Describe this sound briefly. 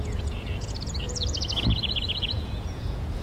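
Outdoor ambience with birds chirping over a low steady rumble.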